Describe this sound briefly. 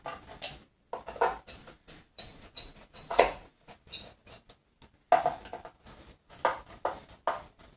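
Insulated hand screwdriver turning the fixing screws of a double socket faceplate into its back box: faint clicks and scrapes of the screws and plate.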